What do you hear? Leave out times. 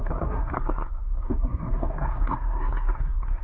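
River current heard underwater through a submerged camera's housing: a muffled, steady low rumble with many small ticks and clicks.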